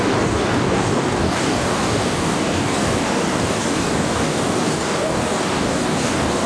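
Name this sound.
waterfall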